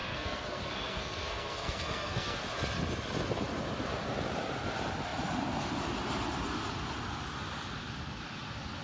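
Turbofan engines of a KLM Embraer E-Jet airliner, low on final approach and touching down: a steady jet engine noise that swells slightly around the middle.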